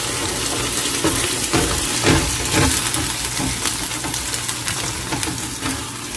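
Food sizzling in a frying pan, a steady hiss with a few light knocks about one and a half to two and a half seconds in.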